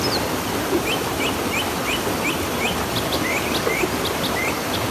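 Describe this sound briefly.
Steady rush of river water, with small birds giving many short, high chirps over it.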